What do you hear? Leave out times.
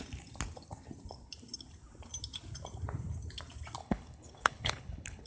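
Irregular clicks, taps and rubbing close to the microphone: handling noise from the phone being held and moved.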